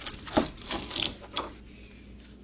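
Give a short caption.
Irregular metal clinks, taps and scraping of hand tools, a screwdriver and pliers, prying and pulling copper windings out of an electric motor stator clamped in a bench vise. The knocks come in uneven clusters.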